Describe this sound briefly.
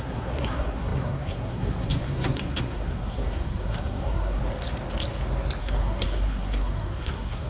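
Two people chewing and eating french fries: soft chewing with many small, irregular mouth clicks and smacks, over a low steady hum.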